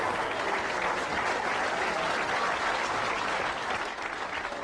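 Large audience applauding, a dense steady clapping that eases slightly near the end.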